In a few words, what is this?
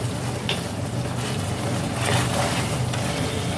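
stirring pot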